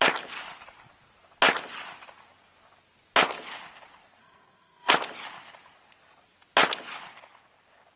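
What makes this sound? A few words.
pistol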